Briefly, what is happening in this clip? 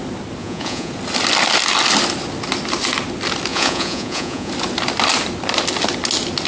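Glossy magazine and flyer pages crinkling and crumpling as a baby grabs and tears at them with her hands.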